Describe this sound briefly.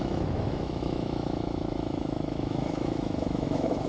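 Enduro dirt bike engine running on the move, its note wavering with the throttle, with occasional knocks from the rough track.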